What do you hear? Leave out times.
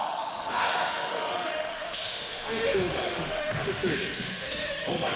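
Basketball game in a gym: a ball being dribbled and bouncing on the hardwood floor, echoing in the large hall, with players' voices calling out over it.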